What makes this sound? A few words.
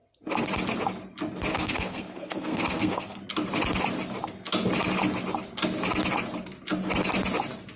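motorcycle kick-starter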